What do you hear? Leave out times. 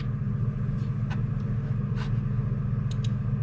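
Keys clicking on a computer keyboard in irregular short runs as text is typed in, over a steady low machine hum.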